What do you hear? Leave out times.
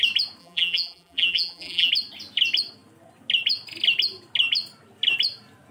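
Prenjak klawu singing.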